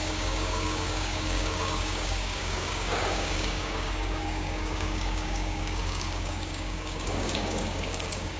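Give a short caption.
15 ppm bilge water separator's electric pump motor running steadily, a constant hum with several steady tones.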